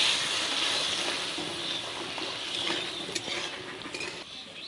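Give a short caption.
Chopped tomatoes frying in hot oil in a metal kadai, a steady sizzle, with a metal spatula scraping and clinking against the pan as they are stirred.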